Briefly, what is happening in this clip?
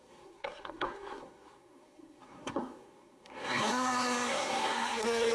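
A few light knocks of wood being handled.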